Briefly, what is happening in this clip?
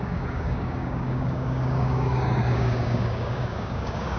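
A motor vehicle going by.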